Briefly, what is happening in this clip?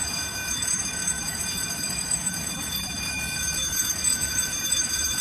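Class 37 diesel locomotive, its English Electric V12 engine and wheels running as it approaches slowly.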